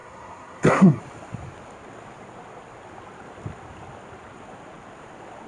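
A man clears his throat once, loudly and briefly, about a second in, over the faint steady rush of a shallow rocky stream.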